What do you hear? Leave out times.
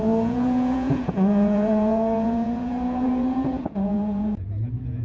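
Rally car engines at full throttle. The first car accelerates away through the gears.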